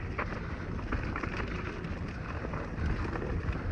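Mountain bike rolling fast down a dirt trail: wind buffeting the camera microphone with a steady low rumble, tyres crunching over dirt and loose bits, and scattered small clattering knocks from the bike over bumps.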